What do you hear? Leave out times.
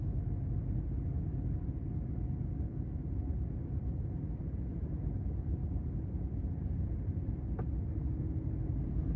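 Truck cab at motorway speed: the steady low rumble of the diesel engine mixed with tyre and road noise.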